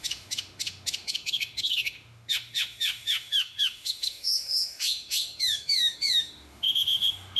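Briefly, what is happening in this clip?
Caged long-tailed shrike (cendet) singing non-stop.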